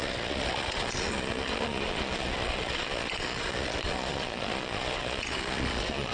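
Whitewater river rapids rushing and splashing around an inflatable raft, a steady hiss of water with scattered small sharp ticks.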